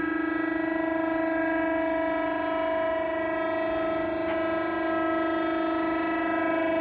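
Kingsland 85XS hydraulic punch and shear, its 7.5 kW electric motor and hydraulic pump running unloaded with a steady, high-pitched hum.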